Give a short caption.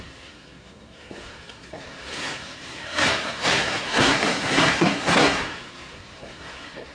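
Irregular clattering and knocking of handled objects in three main bursts.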